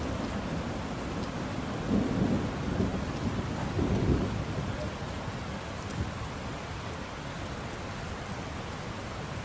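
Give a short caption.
Steady rain falling, with rolling thunder.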